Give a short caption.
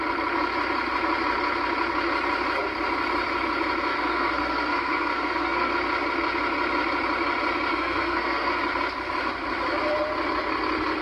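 Bering cab-over dump truck's diesel engine idling steadily, heard thin, without its deep rumble.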